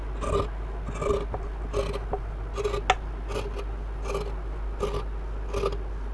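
Large tailor's shears cutting through cloth on a table: a steady run of snips, roughly one every half second to second, with a few sharp clicks of the blades closing.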